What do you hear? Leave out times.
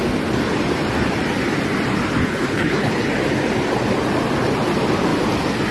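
Rocky mountain stream and waterfall, water rushing steadily over boulders with an even, unbroken noise.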